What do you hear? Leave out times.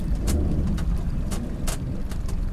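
Boat engine running with a steady low rumble while a crab-pot line is hauled in by hand, with frequent sharp clicks and knocks.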